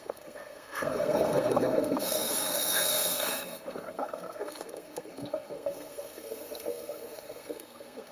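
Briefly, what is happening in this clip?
Scuba diver's regulator underwater.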